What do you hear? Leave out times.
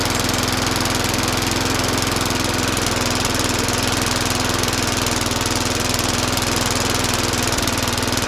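A Mountfield rotary lawnmower's small Briggs & Stratton engine running steadily at a constant speed.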